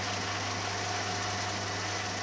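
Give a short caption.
Metal lathe running while a twist drill fed from the tailstock drills into a spinning cast-iron piston blank: a steady machine hum with higher steady whines.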